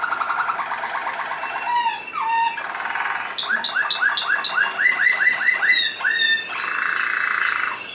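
Waterslager (Malinois) canary singing: fast rolling trills give way to a quick series of rising notes, about three a second, over a high held note, with a short buzzing rattle about six seconds in.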